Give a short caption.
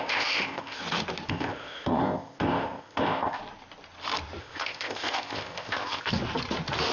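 A small joint axe chopping into a round log to cut a notch.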